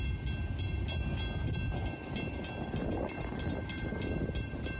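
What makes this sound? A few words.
crossing bell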